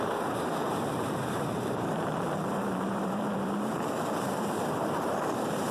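Motorboat under way at sea: a steady rush of wind, water and engine noise, with a short low hum that rises slightly about two and a half seconds in and lasts about a second.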